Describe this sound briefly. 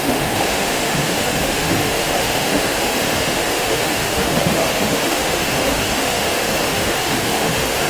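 Water spilling over a small weir and splashing into the pool below: a steady, even rush.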